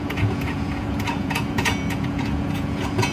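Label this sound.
saw arbor nut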